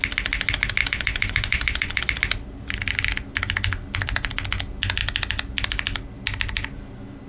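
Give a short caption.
Typing on a custom 60% mechanical keyboard fitted with lubed, filmed and spring-swapped Hyperglide Brown tactile switches on a polycarbonate plate, under GMK keycaps. The keystrokes come in fast runs broken by a few short pauses.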